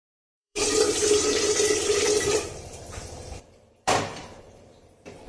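Water from a purifier tap running into a stainless steel pot, stopping and dying away after about two seconds. About four seconds in, a sharp metallic clank rings out as the pot is set down on the gas stove's burner grate.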